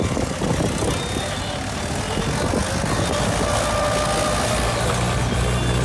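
Mahindra 475 DI tractor's diesel engine running steadily under load as it pulls a plough through dry soil, with irregular clattering knocks over the first three seconds.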